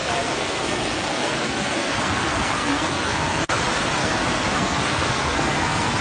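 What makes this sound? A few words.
floodwater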